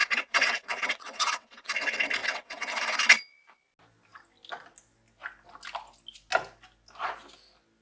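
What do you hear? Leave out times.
Rasping, scraping strokes on the rusty steel blade of an old handmade sword, coming quickly one after another.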